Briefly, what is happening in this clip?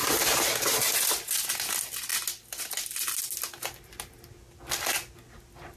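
Small plastic bags of diamond-painting drills crinkling and rustling as they are handled and sorted. The sound is faint and comes on and off, with short pauses.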